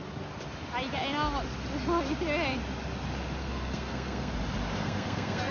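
Surf breaking and washing up the beach, with wind buffeting the microphone. Two short pitched calls come between about a half and two and a half seconds in.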